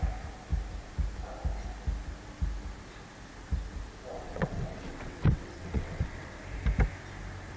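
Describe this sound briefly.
Irregular soft low thumps and a few sharp clicks.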